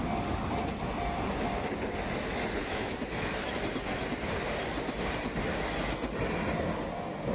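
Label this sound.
train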